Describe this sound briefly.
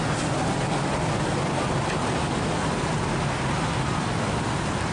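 Steady outdoor background noise with a low rumble, swelling slightly mid-way, and a few faint sharp clicks.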